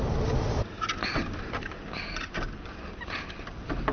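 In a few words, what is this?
plant handling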